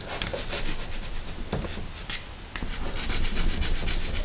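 Chalk pastel rubbed and stroked across the surface of an acrylic painting, a quick run of short strokes.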